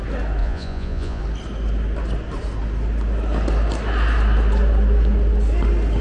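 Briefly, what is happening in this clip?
Tennis balls struck by rackets during doubles rallies, sharp single hits with gaps between them, mixed with people's voices calling out on court.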